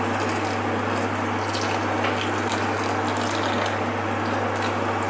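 Water pouring steadily from a jug into a bowl of dried mushroom slices, a continuous splashing trickle with a few small drips and ticks, over a low steady hum.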